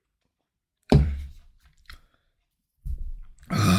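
A man finishes a swig from a can of wine sour and lets out a long, loud "ahh" of satisfaction near the end. Before that there is a sudden thump about a second in.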